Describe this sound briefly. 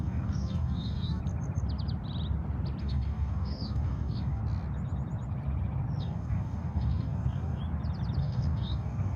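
Small birds chirping and trilling repeatedly.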